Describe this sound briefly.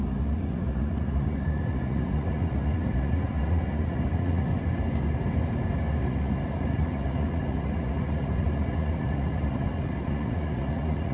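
Cabin noise inside an Embraer ERJ-145XR from a rear seat: its rear-mounted Rolls-Royce AE 3007 turbofans run steadily, a deep rumble with a steady engine whine on top.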